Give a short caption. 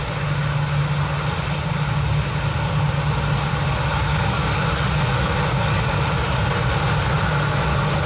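An Airbus A319-112's twin CFM56 turbofan engines running at low taxi power as the airliner taxis and lines up, before the takeoff run. It is a steady engine drone with a low hum and no rise in thrust.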